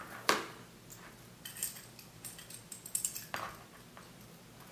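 Small sharp clicks and light clinks from a fidget spinner's plastic and metal parts being handled and fitted together, a handful of them at irregular gaps.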